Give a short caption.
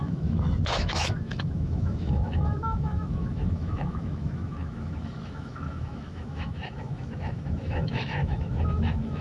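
Steady low rumble of a car's cabin, with a few short rustles or breaths close to the phone's microphone.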